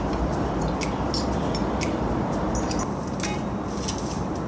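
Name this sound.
ambience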